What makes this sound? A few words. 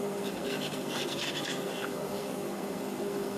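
knife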